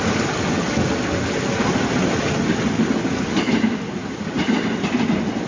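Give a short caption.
JR West 225-series electric train running in toward the platform with a steady rumble.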